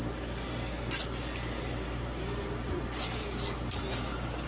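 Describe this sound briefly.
A few faint, short metallic clicks of calipers and a thin steel fishtail gauge being handled against a rifle receiver.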